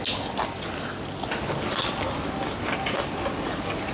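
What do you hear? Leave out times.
Close-up chewing and crunching of food, with frequent short, sharp clicks and crackles.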